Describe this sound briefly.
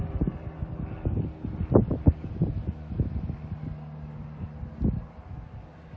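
Wind buffeting the microphone in irregular gusts, with a steady low hum underneath.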